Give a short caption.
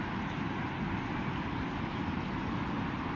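Steady rushing of floodwater flowing over and through flattened crop fields.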